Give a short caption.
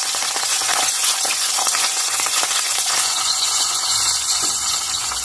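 Stuffed artichokes frying in olive oil in an uncovered pot: the oil sizzles steadily with a fine, continuous crackle.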